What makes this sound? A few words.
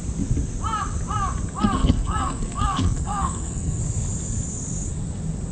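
crow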